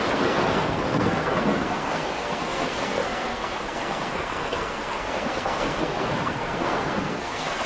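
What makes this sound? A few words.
ocean waves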